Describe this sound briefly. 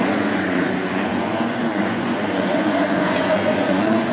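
Engines of MX2 motocross bikes racing, their pitch rising and falling as the riders rev through the corners.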